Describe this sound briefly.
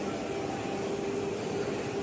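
Motor-driven locomotive lifting jacks humming steadily as they raise the locomotive body off its bogies. The hum is a continuous drone with a low steady tone and no change in level.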